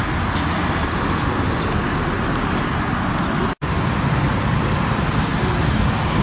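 Steady outdoor background noise with a low rumble, broken for an instant by a dropout a little under three and a half seconds in.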